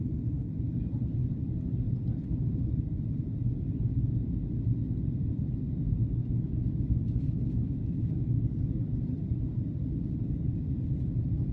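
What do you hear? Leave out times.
Steady low cabin rumble of a Boeing 737-800 in flight on its descent for landing: the CFM56-7B engines and the airflow over the fuselage, heard from a window seat by the wing.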